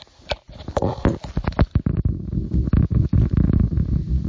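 A few sharp knocks and clicks from the phone being handled and set down. Then, from about two seconds in, yellow slime being kneaded and squished by hand close to the microphone, a dense, low, crackly squelching.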